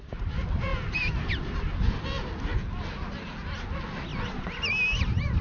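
King penguin colony calling: many overlapping wavering calls, with one louder call about a second in and the loudest around four and a half seconds in, over a steady low rumble.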